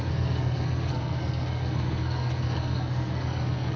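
Electric pedestal fan running: a steady low hum with an even whir of moving air.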